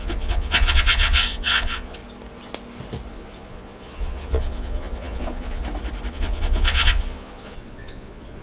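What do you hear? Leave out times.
Hand food preparation: rhythmic rubbing and scraping strokes.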